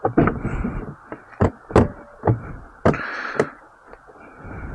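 Hard plastic saddlebag lid on a Can-Am Spyder F3-T being pushed and knocked against its latch, a series of sharp knocks and clacks with scuffing in between. The lid is hard to close.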